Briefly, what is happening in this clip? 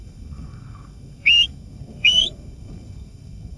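Handler's whistle commands to two working sheepdogs.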